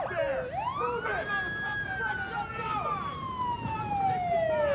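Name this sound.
siren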